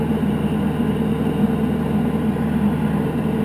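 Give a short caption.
Diamond DA40 single-engine piston aircraft's engine and propeller droning steadily in flight, heard from inside the cockpit.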